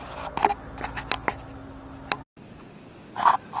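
A few sharp clicks and taps, four or five in the first two seconds or so, over a faint steady hum: small objects or the camera being handled.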